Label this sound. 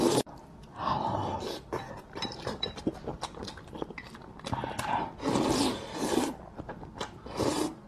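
slurping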